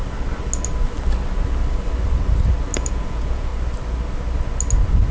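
Computer mouse button clicking, three faint clicks about two seconds apart, some heard as a quick double tick of press and release, over a low steady hum.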